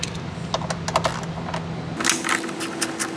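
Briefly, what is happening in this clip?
Hand ratchet wrench with a socket clicking rapidly while backing out the 10 mm bolts that hold a car's side mirror to the door.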